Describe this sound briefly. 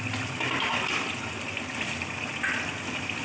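Chicken pieces sizzling and bubbling in a non-stick karahi, the cooking water nearly boiled off so the chicken is frying.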